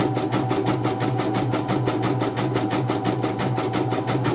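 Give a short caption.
CNY portable computerized embroidery machine stitching a design, the needle mechanism running with a fast, even rhythm as the embroidery unit moves the hoop.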